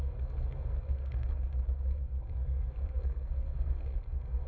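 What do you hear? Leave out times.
Wind noise on a GoPro's microphone from a bicycle being ridden along city streets.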